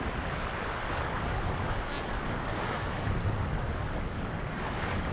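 Wind buffeting the microphone over the steady rush of sea water past the hull of a sailboat under way.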